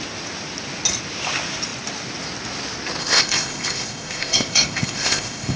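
A few sharp clinks and knocks of a ceramic plate and a wooden stick being handled, the loudest a short ringing chink of the plate about three quarters of the way through, followed by a dull thump near the end.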